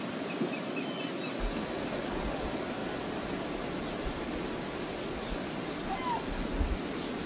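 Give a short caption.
Steady rushing of river water with low, gusty wind rumble in the first two-thirds, a few faint bird calls, and irregular sharp high ticks that stand out above the rush.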